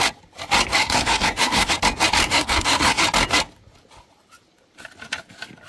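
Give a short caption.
Hand saw cutting in several bouts of quick back-and-forth strokes, with short pauses between bouts.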